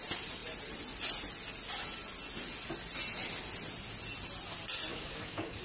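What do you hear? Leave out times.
Steady hiss and low hum of an automated screw-tightening and testing line running, with several sharp clicks.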